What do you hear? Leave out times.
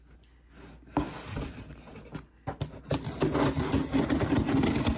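Scissors cutting along the packing-tape seam of a cardboard shipping box to open it, with a couple of knocks against the box first.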